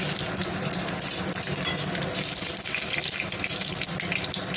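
Bay leaves sizzling in hot oil in a kadai, with a steady crackle of many small pops over a low, even hum.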